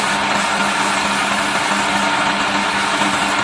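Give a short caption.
Electric wood lathe running steadily, a constant motor hum under the hiss of sandpaper held against the spinning turned wooden spindle.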